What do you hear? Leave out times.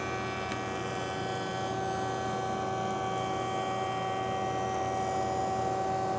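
Jointer running with a steady motor hum.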